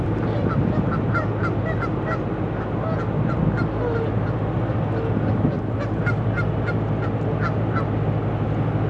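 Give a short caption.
Low, steady engine drone from a passing container ship and its tug.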